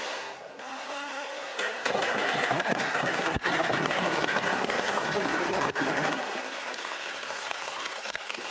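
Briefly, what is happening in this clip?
Nerf Rival Zeus flywheel blaster, modified for full auto on a 2-cell LiPo, firing foam balls in a rapid continuous stream over the steady blowing of a hair dryer that pushes the balls down the feed tube.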